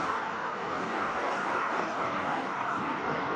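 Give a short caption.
Boeing F/A-18 Super Hornet jet with twin GE F414 engines roaring at high power as it flies past and pulls up into a steep climb. The jet roar is loud and steady, with no breaks.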